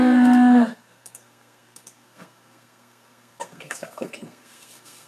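A loud, steady held tone lasting about a second at the start, then scattered clicks with a short cluster about four seconds in, from laptop keys or a mouse being pressed on a frozen computer.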